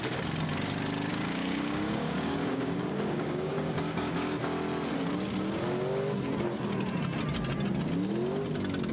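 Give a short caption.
Several demolition-derby pickup truck engines revving hard, their pitch rising and falling over and over.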